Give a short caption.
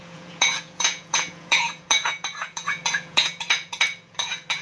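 A metal utensil clinking and scraping against a frying pan as whisked egg is stirred into frying tomato sauce.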